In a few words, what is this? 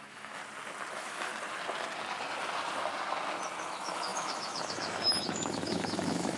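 car tyres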